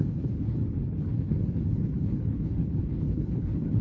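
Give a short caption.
Steady low rumble inside the cabin of a Boeing 737-800 on final approach with flaps extended: engine and airflow noise, even throughout with no separate events.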